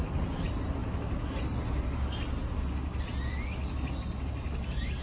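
Outdoor insects chirping in high-pitched pulses about once a second, over a steady low rumble, with a few faint rising chirps.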